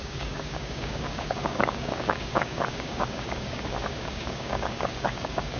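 Pot of cabbage, carrots and potatoes in broth coming up to a low simmer: small irregular bubbling pops, several a second.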